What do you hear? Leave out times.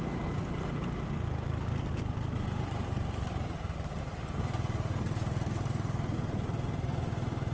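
Small motorcycle's engine running steadily under way, with road and wind noise.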